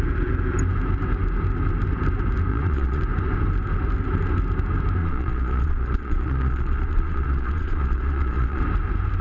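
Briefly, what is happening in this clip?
Steady wind rushing over the microphone of a bike-mounted camera, with tyre and road noise from a road bike riding at speed, heavy in low rumble.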